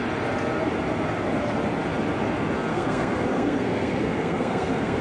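Textile mill machinery running with a steady, even mechanical din.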